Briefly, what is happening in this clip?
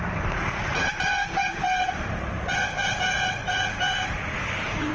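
Road traffic and wind rumble heard from a moving vehicle on a city road.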